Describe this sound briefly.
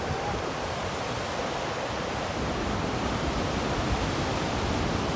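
Ocean surf washing steadily on a sandy beach, an even hiss with no breaks.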